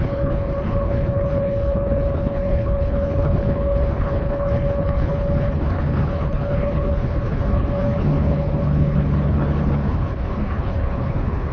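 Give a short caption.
Semi-trucks running at highway speed: steady tyre and wind rumble with a constant droning hum, and a lower engine note that swells and fades a couple of times.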